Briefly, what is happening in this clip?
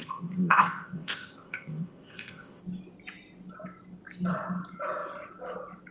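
Close-up eating sounds: wet chewing and lip smacks as grilled fish and arugula are eaten by hand, with scattered sharp clicks as fingers pick at the fish on foil.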